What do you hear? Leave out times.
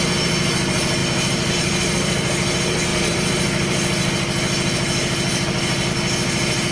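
Foton dump truck's diesel engine idling steadily.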